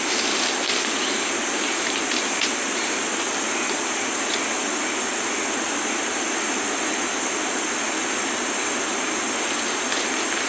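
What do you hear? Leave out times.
A steady chorus of insects buzzing and chirring in tropical forest.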